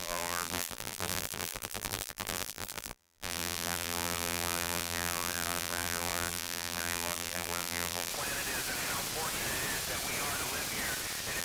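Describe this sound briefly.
Narrow-FM receiver static from the ISS voice downlink on 145.800 MHz with the signal weak.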